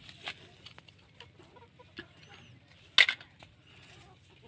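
Plastic toy cars knocking and clattering against a plastic mesh basket as they are gathered into it: a few light clicks, then one sharp clatter about two and a half seconds in.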